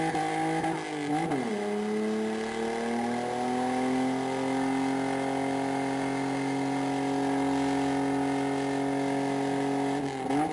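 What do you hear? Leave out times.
BMW E30 doing a burnout: the engine is held at high revs while the spinning rear tyres squeal. The revs dip and climb back several times.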